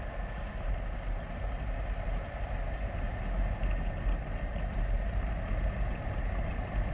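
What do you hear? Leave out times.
KTM 390 Adventure's single-cylinder engine running steadily while riding, under a heavy, fluctuating low rumble of wind on the microphone.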